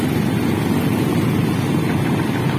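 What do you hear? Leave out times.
A convoy of motorcycles and other road traffic passing close by, engines running steadily.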